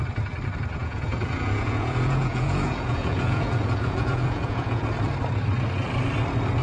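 Two-stroke ATV engine running as the quad pulls away and rides slowly, the engine freshly started and still warming up. The engine note picks up briefly about one and a half seconds in.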